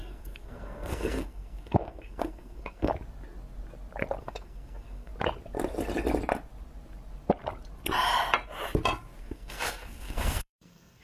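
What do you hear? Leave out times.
Close-miked eating sounds.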